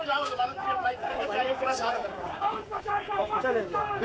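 Several men's voices talking over one another in a crowded room, loud and continuous.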